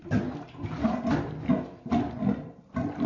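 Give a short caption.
Handheld rubber cup plunger (Korky Beehive Mini) plunging a clogged, slow-draining bathtub drain under standing water.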